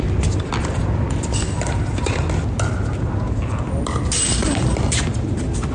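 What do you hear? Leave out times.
Tennis ball and racket on a hard court: scattered ball bounces and footsteps.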